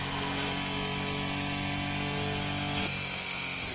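Steady electrical hum and buzz on the team-radio audio between messages; its lowest tones drop out about three seconds in.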